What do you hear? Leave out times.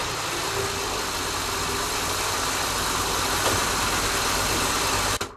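Honda Accord engine starting.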